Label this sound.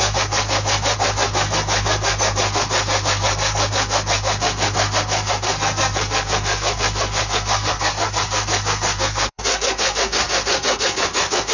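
scraping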